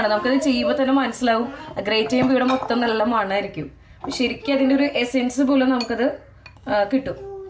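A woman talking, with light clinks and taps of kitchen utensils against mixing bowls.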